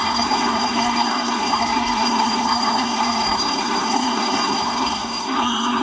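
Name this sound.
CNC router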